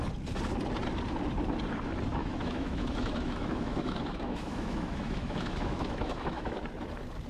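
Wind buffeting the microphone while a Niner WFO e9 mountain bike rolls down a rocky dirt trail, its tyres crunching over dirt and rocks and the bike rattling and clicking over the bumps.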